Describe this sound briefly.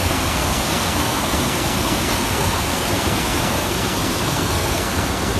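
Whitewater of Rearguard Falls on the Fraser River rushing in a loud, steady roar of falling and churning water.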